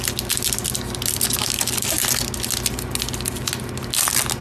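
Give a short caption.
Foil-lined wrapper of a Topps baseball card pack being crinkled and torn open by hand.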